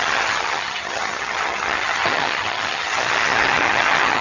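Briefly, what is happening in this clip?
Sea water rushing and splashing as a ship's bow pushes through it, a steady hiss that swells and fades, with some wind on the microphone.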